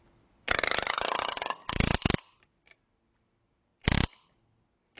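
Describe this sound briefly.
Homemade ZVS-driven flyback and microwave-capacitor high-voltage rig firing its spark gap in four loud crackling bursts.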